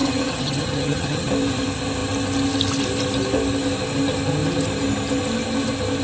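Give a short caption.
Water poured in a steady stream into a stainless stockpot of simmering beef broth, topping up soup that has boiled down.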